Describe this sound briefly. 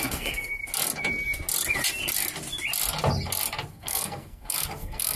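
Ratchet spanner clicking in repeated back-and-forth strokes as it undoes a bolt holding the rear chassis cross member.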